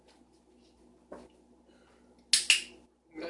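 Two sharp clacks in quick succession about two and a half seconds in, with a lighter click before them: the dog's front paws and nails landing on a hard rubber-and-plastic pivot perch.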